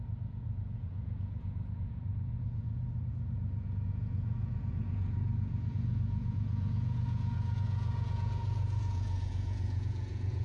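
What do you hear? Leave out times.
Union Pacific diesel locomotives approaching and passing close by.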